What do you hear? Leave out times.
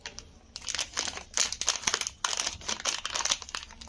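Plastic wrapper of a Chupa Chups lollipop crinkling as it is handled and pulled off the sweet.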